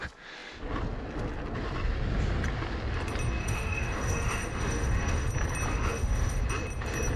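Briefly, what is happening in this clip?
Downhill mountain bike descending at speed: wind buffeting the camera microphone, with the tyres and frame rattling over the trail.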